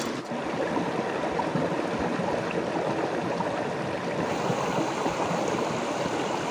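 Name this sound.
stream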